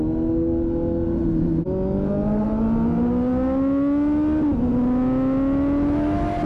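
Kawasaki Z900 inline-four running through a loud aftermarket exhaust, accelerating with its pitch climbing steadily. It shifts up three times, with a sudden drop in pitch about every two and a half seconds.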